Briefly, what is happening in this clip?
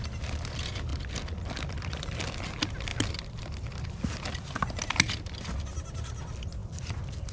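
Plastic electric-fence insulator clips clicking and scraping as they are fitted onto a steel T-post by hand, with several sharp clicks.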